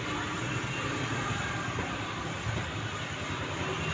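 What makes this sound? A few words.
motor scooter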